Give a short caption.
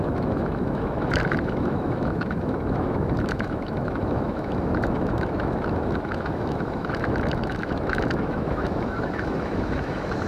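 Wind buffeting the microphone of a camera riding along a concrete road, with steady road rumble and scattered light clicks and rattles.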